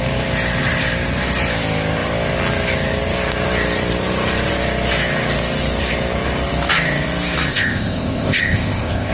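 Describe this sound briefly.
Two-stroke 328 brush cutter with a long 45 cm blade running at cutting speed, the engine note wavering as the blade sweeps back and forth through grass and weeds.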